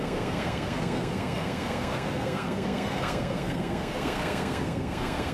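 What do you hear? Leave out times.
Container flat wagons of an intermodal freight train rolling past, the wheels running on the rails with a loud, steady noise.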